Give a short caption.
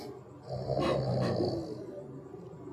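A sleeping person snoring.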